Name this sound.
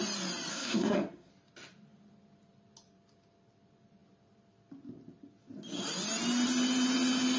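power screwdriver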